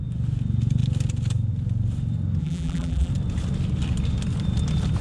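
Thin plastic carrier bag and newspaper wrapping crinkling and rustling as a packet is pulled out and handled, a run of small crackles over a steady low rumble.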